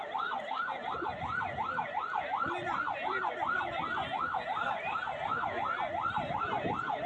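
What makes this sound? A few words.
siren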